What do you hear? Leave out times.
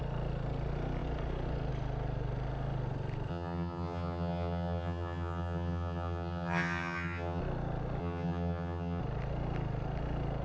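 Motorcycle engine running steadily under way, with wind and road noise.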